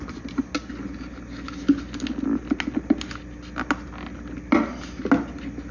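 A screwdriver backing out the small Phillips screws on the plastic locking-mechanism cover of a KitchenAid food processor bowl: scattered light clicks and scratches, with two sharper plastic knocks about four and a half seconds in.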